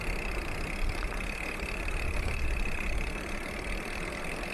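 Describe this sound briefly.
Wind on the microphone and bicycle tyres rolling on the road while riding a mountain bike: a steady rushing rumble, with a faint steady high tone underneath.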